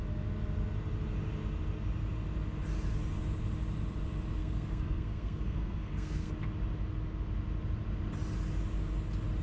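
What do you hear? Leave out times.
Volvo EC220E excavator's diesel engine running steadily under load, heard from inside the cab, with a hydraulic whine that comes and goes as the boom and paving grab are worked.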